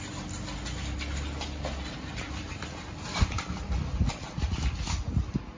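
A Siberian husky's claws clicking and paws tapping irregularly on a tile floor as it moves about, starting about three seconds in, after a steady low hum.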